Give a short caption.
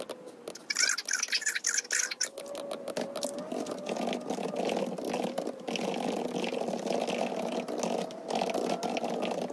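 Laptop keyboard being typed on: a run of soft, quick key clicks.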